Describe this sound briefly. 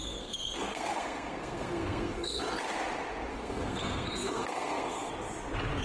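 Squash rally.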